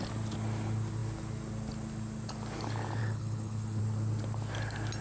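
A few short clicks and soft rustles of a backpack and its strap clips being handled as it is taken off, over a steady low hum.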